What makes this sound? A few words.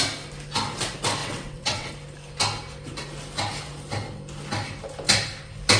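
eating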